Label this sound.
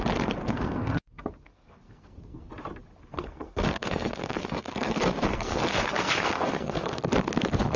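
plastic bag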